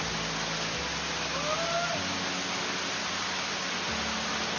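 Steady rush of water from a waterfall: an even, unbroken hiss of falling water.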